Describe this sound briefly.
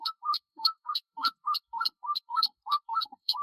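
Red-legged crake call played as a trapping lure.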